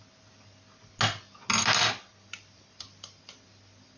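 Small metal pieces knocking and clinking on a tabletop as a thin pure-tin pendant and a small hand file are handled: one sharp knock, then a rough half-second clatter, then a few light clicks.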